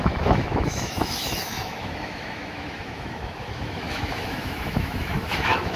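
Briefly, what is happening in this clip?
Loaded container flat wagons of a freight train rolling past on the rails with a steady rumble.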